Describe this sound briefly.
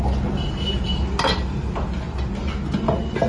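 Small aluminium bowls clanking and clinking as they are set down and stacked on a wooden counter, with several sharp, uneven knocks, some of them briefly ringing. A low steady rumble runs underneath.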